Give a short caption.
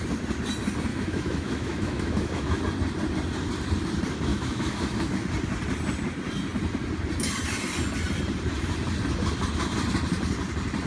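Empty coal cars of a freight train rolling past over a grade crossing.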